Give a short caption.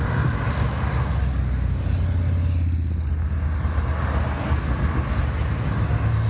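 A steady stream of motorcycles and cars, with a quad bike among them, driving past at road speed. The engine notes rise and fall in pitch as each vehicle goes by.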